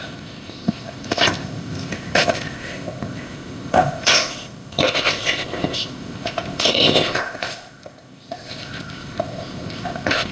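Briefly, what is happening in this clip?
Cauliflower florets being added to a stainless steel bowl of wet spiced batter and mixed by hand: irregular clinks and knocks of steel bowl and plate with wet mixing noises, over a faint steady low hum.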